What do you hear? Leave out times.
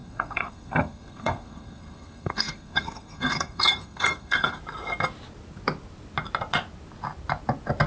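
Sharp metal clicks and clinks of a small flat steel spanner working against the brass and steel parts of a 1950s Juwel 34 camping stove being taken apart. The sound opens with a quick run of clicks as the spanner turns the brass filler cap.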